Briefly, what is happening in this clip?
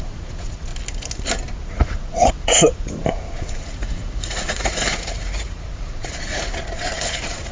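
Aluminium foil crinkling and tearing as a foil-wrapped package is peeled open by hand, in several short bursts of rustling with a few sharp clicks.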